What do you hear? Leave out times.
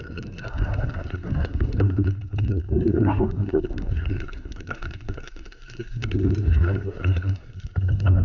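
Muffled underwater sound through a waterproof camera housing: a low rumbling wash of water movement, with scattered sharp knocks and clicks from handling the spear and a speared fish.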